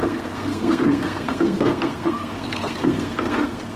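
Water splashing in a cut-open plastic jerrycan as hands are washed in it, in irregular splashes and knocks, loudest about one and a half seconds in.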